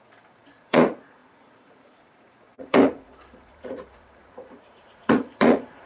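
Chisel being struck into a walnut gunstock, cutting the mortise for a flintlock's lock: four sharp blows, one about half a second in, one about two and a half seconds in and two close together near the end, with a few lighter taps between.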